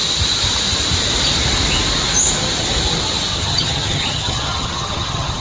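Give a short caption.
Outdoor birdsong.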